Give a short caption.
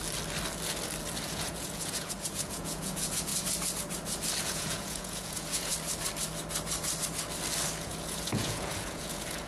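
A plastic-gloved hand tossing and squeezing chili-seasoned julienned radish in a glass bowl: a rapid, rhythmic crinkly rubbing of glove and wet shreds.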